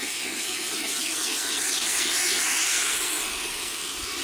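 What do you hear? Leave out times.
Water running from a garden hose spray nozzle into a plastic bucket of wheat grain.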